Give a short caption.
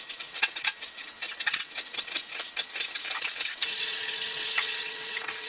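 Hand filing on walnut, heard as scraping strokes in stretches, mixed with frequent sharp clicks and knocks of wooden stool parts being handled and pushed together.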